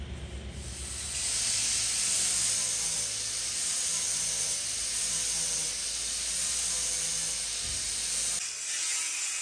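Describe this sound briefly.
Angle grinder cutting into a tractor's sheet-steel hood panel. It makes a loud hissing whine that rises and falls in pitch as the disc bites.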